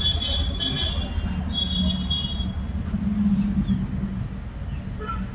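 Steady low rumble of road traffic, swelling briefly about two and a half seconds in, with short high-pitched tones near the start and again about one and a half seconds in.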